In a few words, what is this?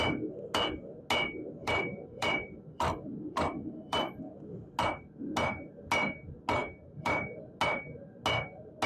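anvil hammering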